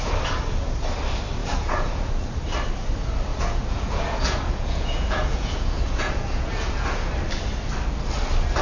Buzludzha, Bulgaria, inside - Buzludzha, Bulgaria
Inside the monument of Buzludzha, a ruin of socialist architecture, the roof is incomplete, a lot of rubble lay around, swallows made their nests... the recording is rather quiet, the microphones stood on a remote place since the wind was quite heavy in this building on this peak of a mountain
Стара Загора, Бългaрия, 16 July 2019, ~13:00